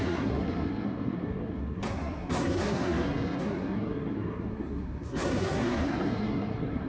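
Gunshots echoing in an indoor shooting range: sharp reports about two seconds in and again about five seconds in, each trailing off in a long echo.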